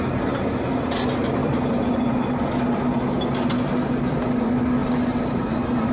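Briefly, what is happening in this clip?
Steelmaster 16-station TDF duct rollformer running.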